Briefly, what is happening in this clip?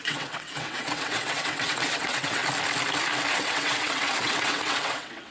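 Handheld battery-powered milk frother whisking an iced mocha in a plastic cup: ice clinks and rattles against the cup.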